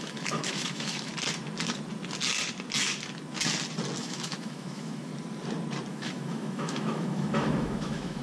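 Plastic bag crinkling and tearing as it is handled and pulled open: a run of crackly rustles with three loud rips in the middle, then quieter rustling.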